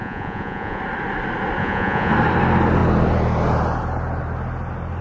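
A car passing by on the road: tyre and engine noise swells to a peak about two and a half seconds in, then fades away.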